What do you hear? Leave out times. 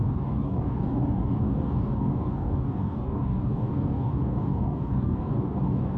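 Car driving on a freeway heard from inside: a steady low rumble of engine and tyres with a faint hum.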